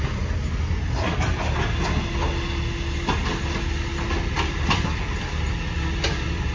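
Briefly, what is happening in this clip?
Heavy diesel machinery running with a steady low rumble, with a held whine for stretches and sharp metal clanks now and then.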